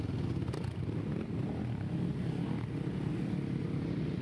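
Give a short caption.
Several motocross bike engines running as the bikes ride past at low speed, a steady mixed engine rumble.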